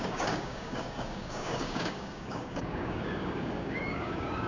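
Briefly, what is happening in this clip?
Premier Rides launched roller coaster train rolling slowly along the station track.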